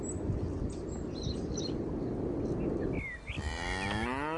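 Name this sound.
cow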